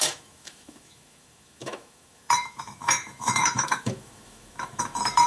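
Steel rocker-arm shafts and rocker arms clinking against a Harley shovelhead rocker box as they are handled and fitted, a run of sharp metallic clinks with a short ring starting about two and a half seconds in.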